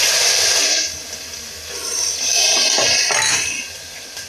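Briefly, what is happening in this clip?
Onion, ginger and garlic paste frying in hot oil in an aluminium pressure cooker, with spoon clinks and scraping against the pot.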